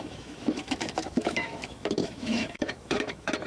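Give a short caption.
Metal spoon knocking and scraping against a metal cooking pot while chicken curry is scooped from it: a quick, irregular run of clinks and scrapes.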